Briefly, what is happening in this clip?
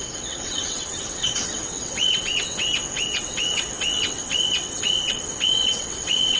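Rufous-tailed jacamar singing.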